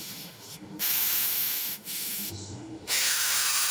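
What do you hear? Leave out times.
High-pressure water jet spraying a heavily rusted old gun to strip the rust.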